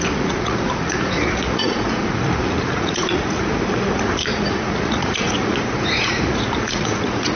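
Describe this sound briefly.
A person eating noodles, chewing with irregular small sharp clicks and smacks, over a faint steady hum.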